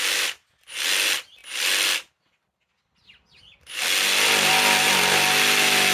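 Ryobi ONE+ PBLJS01 cordless jigsaw running in three short bursts of about half a second each, then from about three and a half seconds in running steadily as its blade cuts through a wooden board.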